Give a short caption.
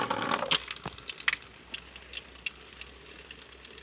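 Water running from an outdoor spout and splashing onto a sheet of drawing paper held under the stream, washing out the ink drawing. The running water is steady.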